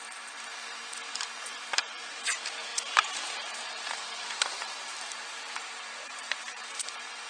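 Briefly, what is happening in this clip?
Tape being pulled off the roll and wrapped around a knife blade.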